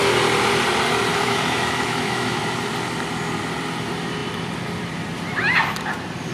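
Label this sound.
vehicle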